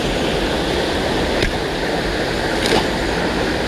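Steady rush of a river's flowing water, with one sharp click about one and a half seconds in and a softer one near the end.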